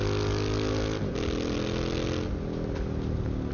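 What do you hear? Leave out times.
Triumph Street Scrambler 900's parallel-twin engine through aftermarket Zard exhaust pipes, heard from the rider's seat.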